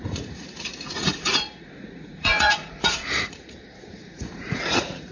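A small metal shovel clinking and scraping against stones and frozen ground in snow: a few short knocks and scrapes, the loudest a ringing metallic clank about two seconds in.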